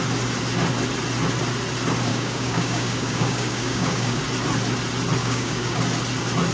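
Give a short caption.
Automotive paint mixing bank running, its motor drive giving a steady low hum, with a few light clicks over it.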